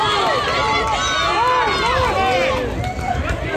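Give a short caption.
Several voices calling and shouting at once, overlapping so that no clear words come through.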